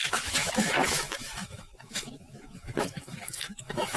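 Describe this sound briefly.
Paper pages of a thick instruction manual being turned and pressed flat, in several separate rustles with a few sharp ticks between them.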